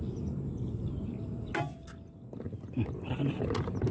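A single air-rifle shot about two seconds in, a sharp crack with a brief ring after it, followed by a run of irregular clicks and knocks.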